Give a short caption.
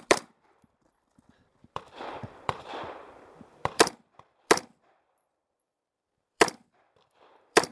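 Semi-automatic rifle firing a course of fire at close range: a quick pair of shots.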